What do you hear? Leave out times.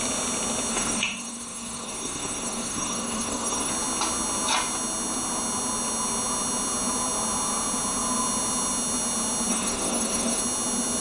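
A steady mechanical hum with a thin high whine, broken by a few sharp clicks or knocks; after two of them the sound drops away briefly.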